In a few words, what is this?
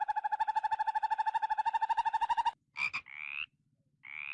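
frog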